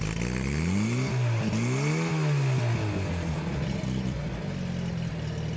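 Portable fire pump's petrol engine revved up and back down twice in quick succession, then held at a steady fast run.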